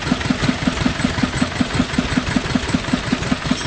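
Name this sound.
diesel engine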